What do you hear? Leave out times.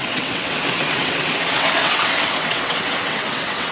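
A Lionel tinplate steam locomotive and freight cars running on three-rail tubular track: a steady metallic rumble of wheels on the steel rails.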